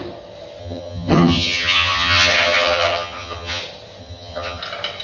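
Thick blended banana mixture pouring from a blender jug into a stainless-steel saucepan, a steady pour lasting about two seconds, starting just after a knock about a second in.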